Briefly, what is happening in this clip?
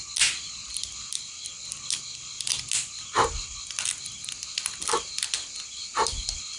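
Wood fire crackling, with irregular sharp pops and snaps over a steady high hum.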